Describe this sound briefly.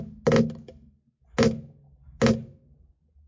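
Mallet striking a basket-weave leather stamping tool, driving it into holster leather laid on a granite slab.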